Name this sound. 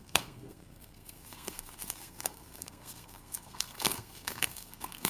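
plastic wrap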